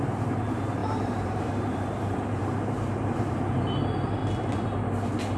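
Steady low hum with an even background hiss, a continuous machine-like room noise, with a few faint ticks near the end.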